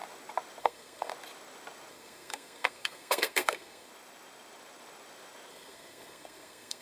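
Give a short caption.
Scattered clicks and taps of plastic and metal from handling a precision screwdriver kit, fitting a screw bit into the screwdriver handle.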